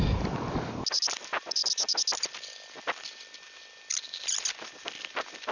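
Aerosol brake cleaner sprayed in short hissing bursts into a motorcycle final drive, with liquid pattering and spattering into an oil drain pan as a rapid run of small ticks.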